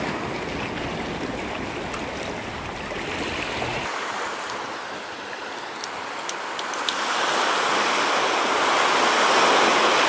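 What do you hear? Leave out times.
Small waves washing up onto a sandy beach and shallow water lapping at the shore, swelling and easing as each wave comes in and draws back.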